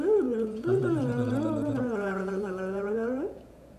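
Human voices holding a long, wavering, hummed or sung sound, a suspense-style vocalizing with no words. A lower second voice joins for about a second, and the sound stops about three and a half seconds in.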